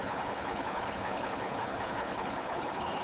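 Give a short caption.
Truck-mounted crane's diesel engine running steadily while the crane works.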